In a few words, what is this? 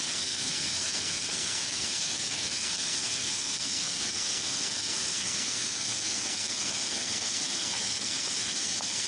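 rain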